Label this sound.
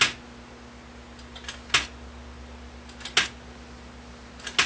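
TV remote control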